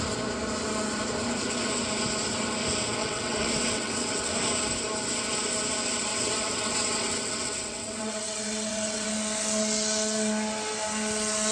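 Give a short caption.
High-pressure water blasting on a steel ship deck to strip rust: the jet hisses and sprays steadily over the steady hum of the blasting pump's engine.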